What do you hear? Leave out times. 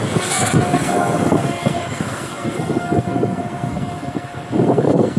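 Radio-controlled speedboat with an EMP 3656 1200kv brushless motor running at speed on a 5S LiPo, a steady high electric whine as it planes across the water.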